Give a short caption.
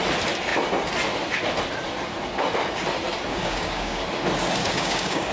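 Electric commuter train running, heard from inside the carriage: a steady rumble of wheels on rail with irregular clacks and knocks as the wheels cross rail joints and points.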